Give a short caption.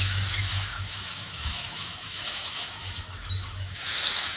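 Birds chirping and twittering over the dry rustle of paddy straw being spread by hand over the mangoes.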